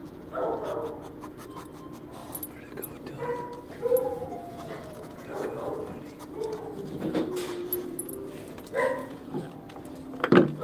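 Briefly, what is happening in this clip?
A dog panting and whimpering softly in short, sliding whines.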